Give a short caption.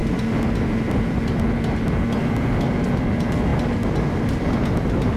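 Motorcycle engine accelerating.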